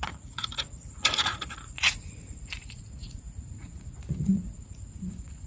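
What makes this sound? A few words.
clam shells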